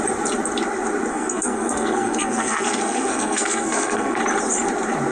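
Steady hum of a car cabin's background noise, with a few faint scattered clicks, heard as played back through a phone's speaker.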